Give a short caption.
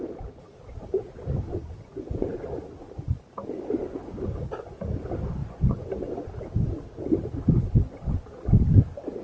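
Water rushing and splashing along a sailing yacht's hull as it moves through choppy sea, with wind buffeting the microphone in uneven low rumbles.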